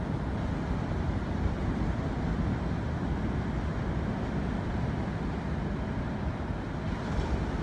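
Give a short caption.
Ocean surf washing onto a rocky shore.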